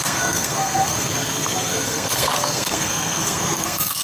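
Steady high-pitched chirring of crickets, with a sharp click just after the start. Near the end comes a crunchy bite into a crispy fried chicken-intestine kebab.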